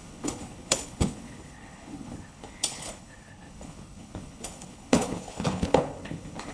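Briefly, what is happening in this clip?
Hard plastic tool carrying case being handled and shut, a string of short plastic knocks and clicks.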